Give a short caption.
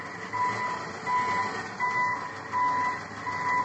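Self-loading concrete mixer truck's diesel engine running as it drives.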